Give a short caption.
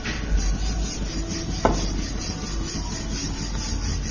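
Wooden rolling pin rolling out gram-flour roti dough.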